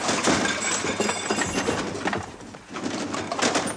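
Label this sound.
scuffle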